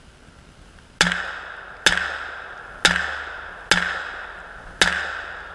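Five gunshots from a .40 caliber handgun, roughly a second apart, each trailing off in a short echo.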